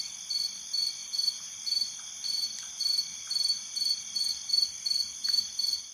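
Crickets chirping in an even rhythm of about two chirps a second, over a steady high insect trill.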